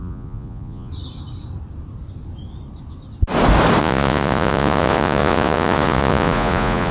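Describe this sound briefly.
A few faint bird chirps over a quiet outdoor background, with one short thump.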